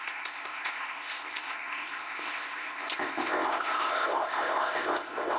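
Thick sauce simmering and bubbling in a frying pan over a medium flame; a little after two and a half seconds in, a knock and then a wooden spatula stirring and scraping through the sauce, the sound growing rougher and a little louder.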